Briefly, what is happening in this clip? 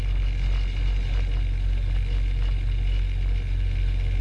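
Rotax 582 two-stroke twin engine of a Skyranger ultralight running steadily on the ground, propeller turning.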